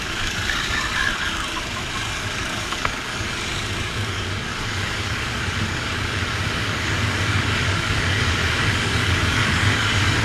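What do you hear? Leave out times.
Rental kart engine running at racing speed, heard from the kart's onboard camera, with wind noise.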